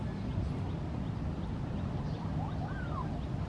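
Outdoor ambience: a steady low rumble, faint short high chirps repeating through it, and one brief rising-then-falling call about two and a half seconds in.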